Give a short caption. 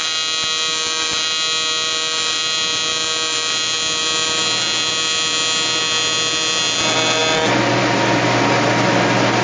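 AC TIG welding arc on 7075 aluminium buzzing steadily as a bead is laid with filler rod, fed by a PrimeWeld TIG welder.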